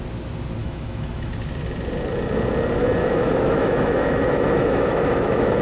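80 mm cooling fan on a Vantec EZ Swap M3500 mobile rack running at its low-speed setting. A steady whoosh of moving air with a faint whine comes up about two seconds in, as the fan gets going, and then holds steady.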